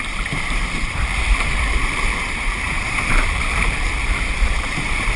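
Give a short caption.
Water rushing and spraying along the hull of a 29er sailing skiff moving at speed, with wind buffeting the microphone.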